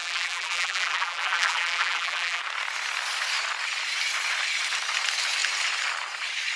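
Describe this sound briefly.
Mountain bike rolling fast down a dirt trail.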